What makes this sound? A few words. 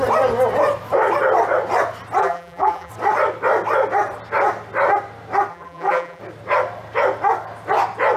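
dog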